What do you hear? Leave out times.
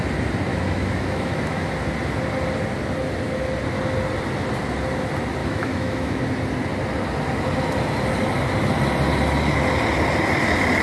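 Marcopolo Paradiso G8 intercity coach running as it drives in.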